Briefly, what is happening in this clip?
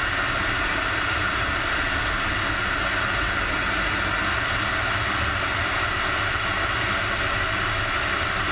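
Radio-controlled Aermacchi MB-339 model jet in flight, heard from inside its cockpit: a steady, even turbine whine with high tones over a constant rush of air and engine noise.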